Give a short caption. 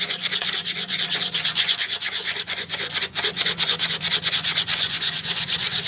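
Angle grinder with a sanding disc sanding a wooden handle, its motor pitch dipping and recovering as the disc is pressed on and lifted.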